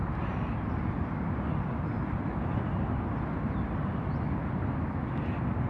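Steady outdoor background noise, a low even rumble with no distinct events, and a few faint high bird chirps over it.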